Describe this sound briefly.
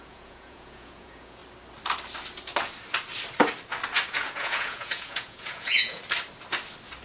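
Typing on a laptop keyboard.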